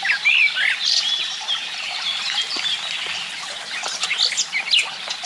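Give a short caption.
Songbirds chirping and singing, many short quick notes overlapping throughout.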